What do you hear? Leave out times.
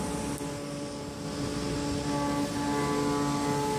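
Gantry CNC router running, with a steady machine whine of several held tones.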